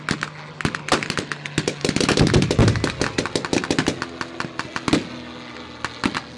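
Blank gunfire from reenactors' rifles and machine guns: rapid strings of shots throughout. A low-flying propeller aircraft's engine runs beneath them, loudest about two seconds in as the plane passes.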